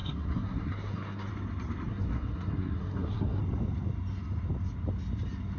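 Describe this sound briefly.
Bulldozer's heavy diesel engine running under load, its note swelling and easing as it pushes, with scattered clicks and clatter.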